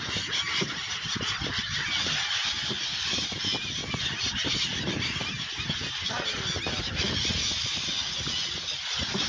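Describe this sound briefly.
A large flock of gulls calling all at once, a dense, continuous chatter of overlapping cries as they mob the water for food, with an uneven low rumble underneath.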